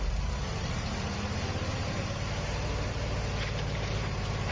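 Truck engine running steadily, a heavy low rumble with fast even pulsing.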